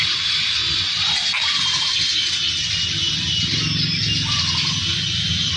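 Puppies tussling over a rag in play, one giving a single short, sharp yip about a second in.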